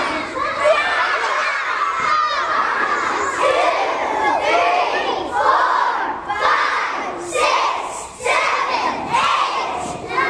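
A large group of young children shouting together, many voices at once with no pause, coming in short waves in the second half.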